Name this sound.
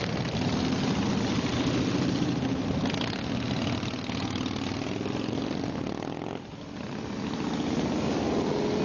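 motorcycle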